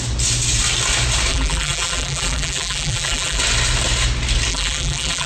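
Aluminium foil crinkling and crackling in irregular bursts as a foil-wrapped block of pastry dough is folded and pressed by hand.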